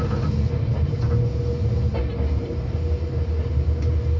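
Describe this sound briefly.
Seibu 4000 series electric train running, heard from inside the car near its line breaker.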